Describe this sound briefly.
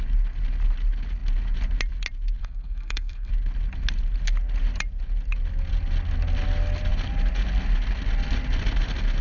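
A 2015 Subaru WRX's turbocharged flat-four exhaust and wind rumble steadily past a rear-mounted camera as the car drives on a wet road.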